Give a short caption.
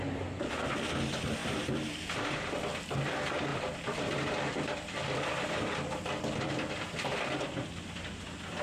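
Heavy-equipment diesel engine running while loose rock and stone tumbles and clatters.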